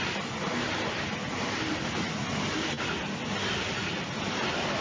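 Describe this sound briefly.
ICE 3 high-speed electric train passing close by at speed: a loud, steady rush of air and wheel-on-rail noise with faint regular clicks.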